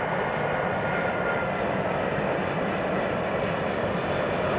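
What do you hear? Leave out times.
Airbus A380's four Rolls-Royce Trent turbofans running loud and steady as the airliner flies low on approach with its gear down.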